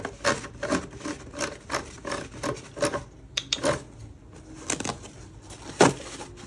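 A Bounty paper towel sheet hanging from its roll being pulled and torn: quick, scratchy rustling strokes, about three or four a second, through the first half, then sparser, with two sharper, louder strokes near the end.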